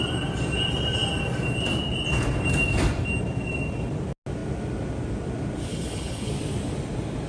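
Metro train door-closing warning: a repeated high beep sounds while the sliding doors shut, about three seconds in. The train's steady low rumble runs throughout, and a short hiss comes near the end.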